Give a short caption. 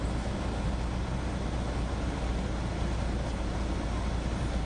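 Light aircraft's engine and propeller running steadily, heard from inside the cabin as a constant low rumble mixed with wind and airframe noise.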